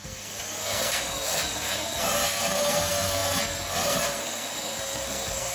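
Canister vacuum cleaner switched on with a foot press, its motor spinning up with a rising whine. The suction noise swells and wavers between about one and four seconds in while the hose is handled, then settles into a steady drone.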